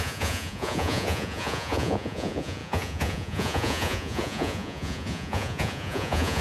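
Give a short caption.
Freight train container wagons rolling past, their wheels knocking over rail joints in a continuous run of clacks.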